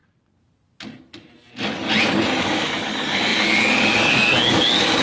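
Cordless drill spinning a Honda UT3 quarter-midget engine's flywheel, held near 2,000 RPM for an ignition timing check. Two clicks about a second in, then the drill starts a little under two seconds in and runs steadily, its whine rising in pitch about four and a half seconds in as it speeds up.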